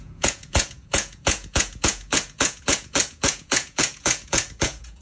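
E&C G19 gas blowback airsoft pistol fired in rapid semi-auto, about seventeen sharp shots at a steady three a second, with the metal slide cycling on each shot. The shots stop just before the end.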